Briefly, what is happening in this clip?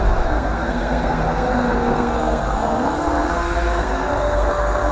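Twin 380-size electric motors of a radio-controlled model yacht whining as it runs across the water.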